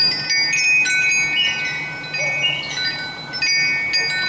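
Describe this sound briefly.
Wind chimes ringing.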